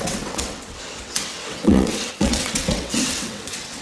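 A Cane Corso's paws and claws tapping and scrabbling on a hardwood floor as it grabs a toy, with a louder thump a little before halfway and a second one just after.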